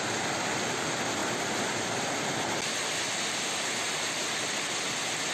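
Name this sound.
waterfall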